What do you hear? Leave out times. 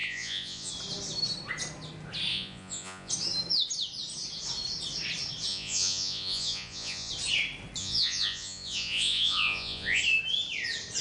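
Caged Chinese hwamei (laughing thrush) and Asian pied starlings singing: a near-continuous, varied stream of rapid repeated notes and short falling whistles, broken by a couple of brief pauses.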